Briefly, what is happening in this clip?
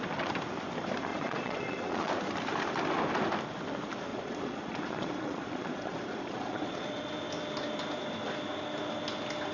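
Curry roux production line machinery running.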